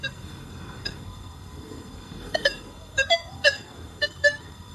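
Nokta Makro Legend metal detector in Field mode giving short, faint target-response beeps as an object is passed over the coil: about ten blips, two in the first half and the rest coming quicker from about two and a half seconds in.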